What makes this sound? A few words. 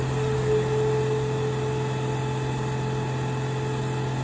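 car crusher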